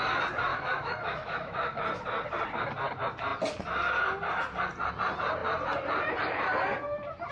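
A flock of chickens clucking, many short calls overlapping in a busy chorus that thins out near the end.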